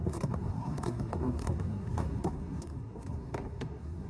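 Hand ratchet with an extension clicking in uneven strokes as it backs out a long-threaded 10 mm bolt, over a faint steady hum.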